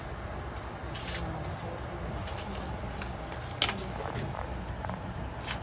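Acupuncture needle packets being opened and handled: faint crinkling and scattered small clicks, with one sharper click a little after three and a half seconds in.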